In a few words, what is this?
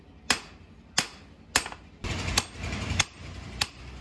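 hammer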